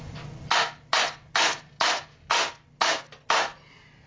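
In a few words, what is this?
hammer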